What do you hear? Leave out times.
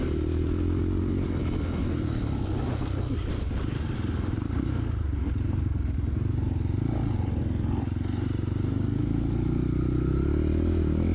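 Trail motorcycle engine running under way, its pitch rising and falling a little as the throttle changes.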